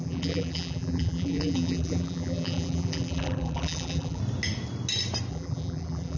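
Spoons and forks clinking and scraping on ceramic plates and bowls while people eat: a scatter of short sharp clinks, the loudest about three and a half and four and a half seconds in, over a steady low hum and faint voices.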